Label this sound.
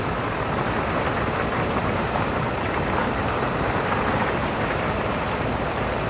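wind noise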